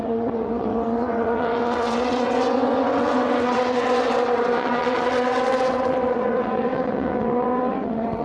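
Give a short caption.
Moto2 race bikes' Triumph 765 cc three-cylinder engines running hard at high revs.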